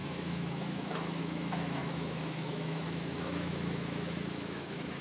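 Steady insect chorus, an even high-pitched buzz that does not change, over a faint steady low hum.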